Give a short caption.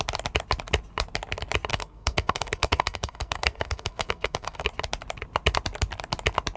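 Fast, continuous typing on a GMMK Pro mechanical keyboard with a polycarbonate plate, Feker Holy Panda tactile switches and Akko Carbon Cherry-profile keycaps, broken by a few brief pauses. The board has been worked on to get rid of ping.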